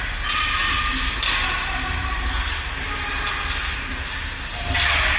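Ice hockey rink sound: skate blades scraping and hissing on the ice, with the clatter of sticks and puck, over a steady low rumble. The loudest scrape comes about five seconds in.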